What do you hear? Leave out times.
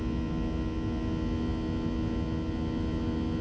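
Boeing 737-800 cabin noise in the climb after takeoff: the steady drone of its CFM56-7B turbofan engines, with several held tones over a low rushing rumble, heard from inside the cabin.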